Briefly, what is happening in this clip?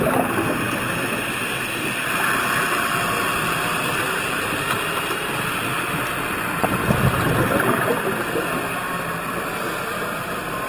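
Underwater sound picked up through a camera housing.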